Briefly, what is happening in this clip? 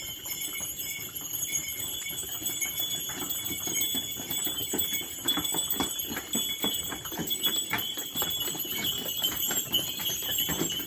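A string of saddled donkeys walking on stone paving, many hooves clip-clopping unevenly and continuously, with bells on their tack jingling and ringing steadily.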